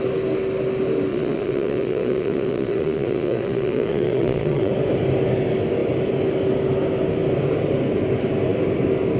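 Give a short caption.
Air blower of a coal forge running steadily, a constant hum with one held tone, while the fire is worked. A few light metallic clinks of tongs sound here and there.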